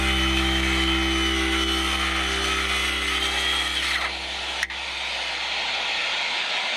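HiKOKI cordless dust-collecting circular saw cutting 12 mm plywood: a steady, slightly wavering whine from the motor and blade under load. The whine fades about three and a half seconds in as the cut ends, there is a single click about a second later, and the sound stops abruptly near the end.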